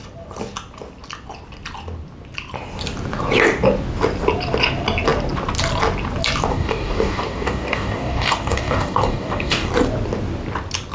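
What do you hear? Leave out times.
Close-miked chewing and biting of spicy meatball soup with noodles and green chilies, a busy run of wet mouth clicks and crunches.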